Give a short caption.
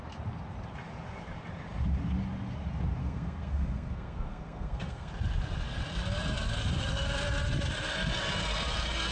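Outdoor street ambience.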